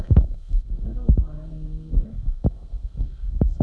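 A speaker's drawn-out hesitation sound, a held 'mmm' of about a second, among a series of short low thumps and clicks over a steady low hum.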